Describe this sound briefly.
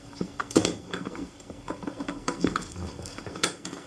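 Irregular small metal clicks and taps of a screwdriver working in a Kodak Retina IIa's metal body, unfastening the lens and shutter assembly. A faint steady hum runs underneath.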